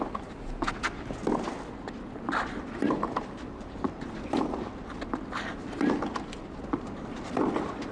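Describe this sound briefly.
Tennis rally on clay.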